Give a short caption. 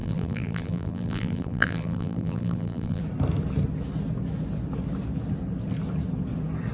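People eating at a table: scattered small clicks and smacks of chewing, with a fork now and then against a plate, over a steady low hum.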